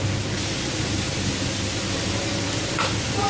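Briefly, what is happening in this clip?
Potatoes and cauliflower frying in oil in a pan, with a steady sizzle.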